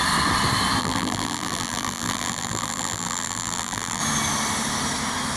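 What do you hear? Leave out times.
Heavy diesel engines of a Caterpillar D6N bulldozer and a haul truck running at work.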